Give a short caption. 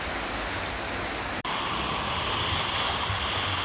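Heavy rain and runoff water rushing along a flooded street, a loud steady rush.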